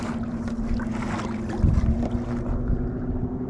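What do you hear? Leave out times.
Gear knocking and rattling on a kayak hull as the anchor is dropped.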